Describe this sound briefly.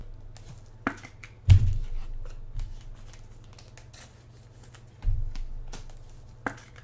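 Trading-card packaging being handled: rustling and tearing of wrappers, with scattered sharp clicks and about eight soft thumps on the table.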